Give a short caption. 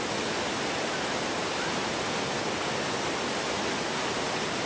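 River water rushing over boulders.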